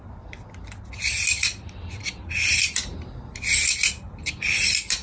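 Reate Exo gravity knife worked open and shut four times: each time the blade slides through the metal handle with a short rasp that ends in one or two sharp clicks as it locks.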